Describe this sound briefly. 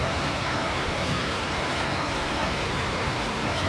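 Steady rushing noise of water, rain or running water.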